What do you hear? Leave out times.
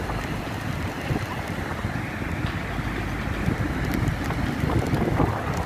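Storm wind buffeting the microphone: a rough, fluttering rumble that rises and falls with the gusts.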